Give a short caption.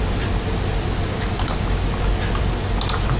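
Computer mouse clicking a few times at irregular intervals, several clicks in quick press-and-release pairs, over a steady low hum.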